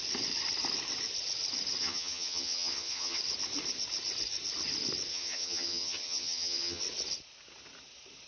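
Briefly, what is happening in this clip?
A chorus of insects droning high and steady in dense vegetation, with faint leaf rustles now and then.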